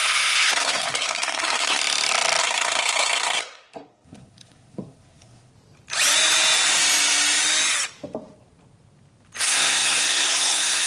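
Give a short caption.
Cordless drill driving long screws into 1x4 planks on 2x4s.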